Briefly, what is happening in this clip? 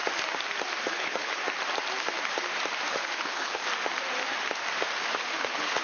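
Audience applauding, a dense, steady clapping that holds at one level throughout.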